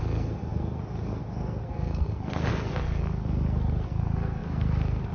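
Domestic cat purring steadily with a low, fast pulse, with a short burst of noise just before the middle.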